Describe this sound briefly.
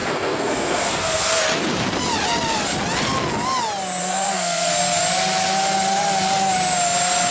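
ZMR250 quadcopter's brushless motors and propellers whining, the pitch sliding up and down as the throttle changes, over a constant rush of wind noise.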